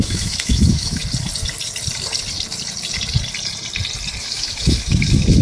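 Tilapia frying in hot oil in a wok: a steady sizzle, with a few dull low bumps about five seconds in.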